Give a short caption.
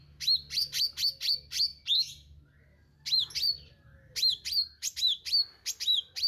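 A caged meranti bird, a small green songbird, singing hard.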